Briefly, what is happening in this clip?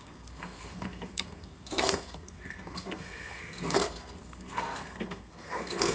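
Hand-eating from metal platters: fingers scraping and tapping the metal plates while mixing rice and chicken curry, with chewing and mouth sounds. Irregular sharp clicks and clatters, several of them louder knocks on the plates.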